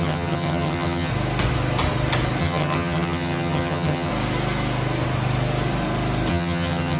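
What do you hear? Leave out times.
Small engine of construction equipment running steadily with a low, even drone.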